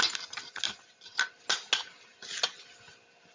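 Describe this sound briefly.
Clay sticks being laid one by one into a steel plate, clicking and clattering against the metal and against each other in bursts, with short quiet gaps between.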